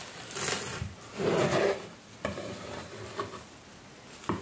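Kitchen knife sawing through a toasted bread sandwich on a wooden cutting board: a few rasping, crunching strokes through the crust, then a sharp knock near the end.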